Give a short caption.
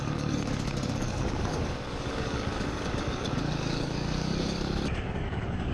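Dirt bike engines running while riding.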